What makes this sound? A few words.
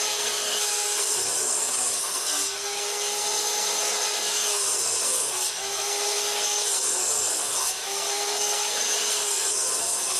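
miter saw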